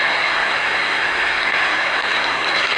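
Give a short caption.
Light rain pattering on the woodland leaves and the trail camera: a steady hiss scattered with small sharp drop ticks.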